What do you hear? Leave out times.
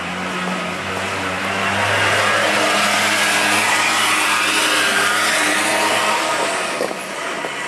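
A motor vehicle passing by.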